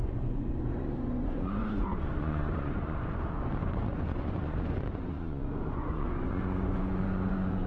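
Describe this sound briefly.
Nissan S13 drift car driven hard: its engine revs climb and fall again and again as it is throttled through the corners, with tyres squealing in short bursts several times.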